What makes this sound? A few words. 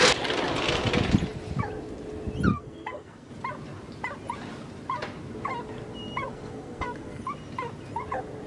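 dog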